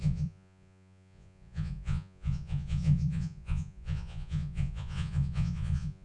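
Typing on a computer keyboard: a short run of keystrokes, a pause of about a second, then a quick, steady run of keystrokes lasting several seconds.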